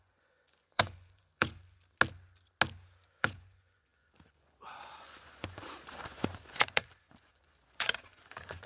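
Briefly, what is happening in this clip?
Hultafors Hultan hatchet chopping into the trunk of a small standing dead tree.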